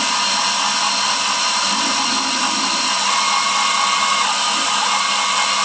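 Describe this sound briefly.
CNC router spindle with an engraving bit running and cutting into a brass ring.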